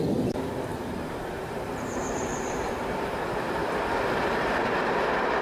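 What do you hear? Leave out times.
Diesel-hauled passenger train approaching out of sight.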